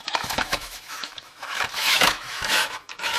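Packaging rustling and crinkling as a newly unboxed item is handled, with scattered sharp clicks; the rustle is loudest about halfway through.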